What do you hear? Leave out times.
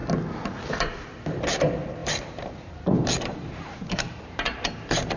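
Hand ratchet clicking in short, irregular runs as wheel nuts are run down onto the hub, with a few louder metallic knocks between.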